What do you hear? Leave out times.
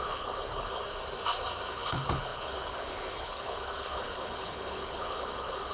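Garden hose spray nozzle spraying water onto the potting soil in a planter: a steady hiss.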